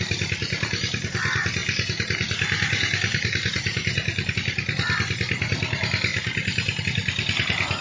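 A small engine running steadily at idle, with a rapid, even beat. A brief rustle comes just after the start, as a hand moves through the water hyacinth leaves.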